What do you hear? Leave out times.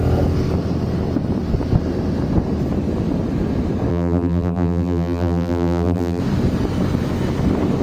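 Steady wind rush on the microphone of a moving motorcycle, with the motorcycle's engine and road noise running underneath.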